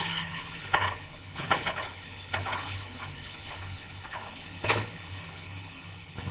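Steel spatula scraping and knocking against an iron tawa as an aloo paratha is turned over and pressed flat, with a frying sizzle and a steady low hum underneath. The loudest knock comes about four and a half seconds in.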